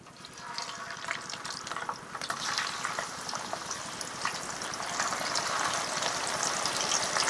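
Green banana slices frying in hot oil: a crackling sizzle that starts about half a second in and grows steadily louder.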